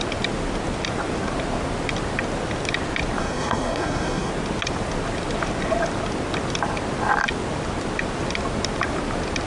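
Underwater reef ambience recorded by a camera in its housing: a faint steady hiss with scattered, irregular sharp clicks and a short crackle about seven and a half seconds in.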